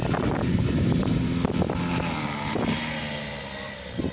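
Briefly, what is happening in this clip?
Paramotor's backpack engine and caged propeller running at high power for takeoff, the pitch rising and falling as the throttle changes.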